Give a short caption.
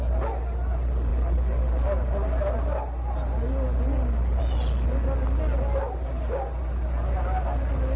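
Several people talking and calling out at once over a steady low rumble from the idling army truck's engine.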